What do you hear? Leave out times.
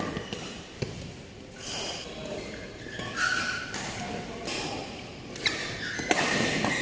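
Badminton rallying on indoor courts: sharp knocks of rackets striking the shuttlecock and thuds of players' footfalls at irregular intervals, with short squeaks and voices from other courts.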